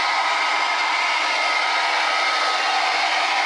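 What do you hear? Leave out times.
Handheld hot-air blower running steadily, blowing over wet poured acrylic paint on a canvas: a continuous rush of air with a steady motor whine.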